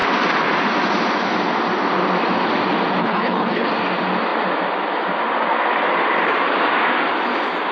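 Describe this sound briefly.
Steady city street and traffic noise.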